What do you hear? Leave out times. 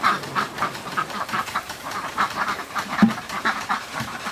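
Ducks eating wet feed from a trough, their bills clattering in a fast, busy patter, with an occasional quack.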